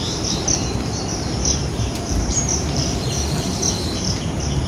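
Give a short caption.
An insect chirping in a high, evenly pulsing trill.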